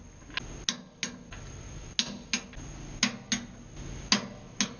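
Wrench work on the sawmill trailer's steel axle mount as its bolts are torqued: about a dozen sharp metallic clicks at uneven intervals, each with a short ring.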